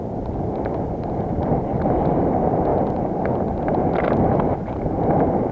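Wind buffeting a helmet-mounted camera's microphone over the steady rumble of a mountain bike's tyres rolling down a rough, rutted dirt track, with scattered clicks and rattles from the bike and a few sharper knocks about three and a half seconds in.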